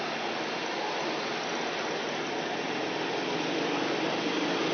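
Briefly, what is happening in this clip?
Steady outdoor background noise.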